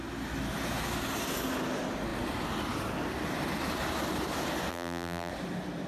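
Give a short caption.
Articulated truck passing close at highway speed.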